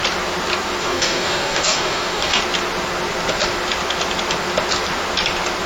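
Computer keyboard keystrokes: a dozen or so separate key clicks at an irregular pace as digits are typed, over a faint steady hiss and hum.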